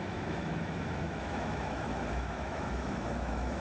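Duisburg GT10NC-DU tram pulling into an underground station platform: a loud, steady rumble of the car and its wheels on the rails.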